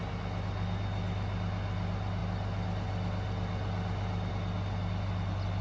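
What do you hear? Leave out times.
Mack RD roll-off truck's diesel engine running.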